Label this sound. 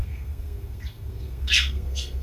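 songbird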